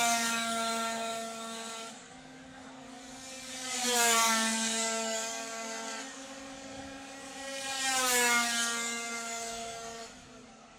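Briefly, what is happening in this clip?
A field of two-stroke racing scooters passing by on a circuit, their high-revving engines whining and rising and falling in pitch as they accelerate and back off. The sound swells in several waves as riders go past.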